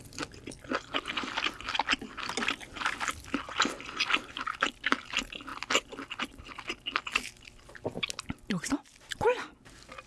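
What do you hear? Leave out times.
Close-miked chewing of steamed lobster meat: a dense run of small clicks and smacks from the mouth.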